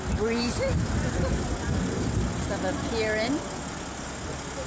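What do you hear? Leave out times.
Road traffic passing close by: vehicles swell up and fade away several times.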